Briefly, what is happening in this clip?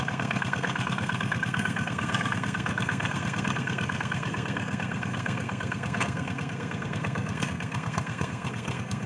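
Single-cylinder Kubota diesel engine of a Quick G3000 Zeva two-wheel hand tractor running steadily while it pulls a harrow through a flooded rice paddy.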